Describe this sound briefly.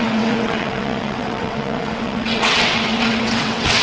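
Two sharp hits from roller hockey play in an indoor rink.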